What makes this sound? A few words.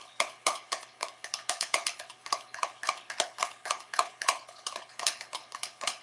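fork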